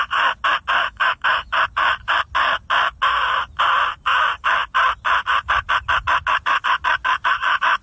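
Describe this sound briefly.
A man imitating a female red junglefowl's mating call, made with the tongue against the teeth.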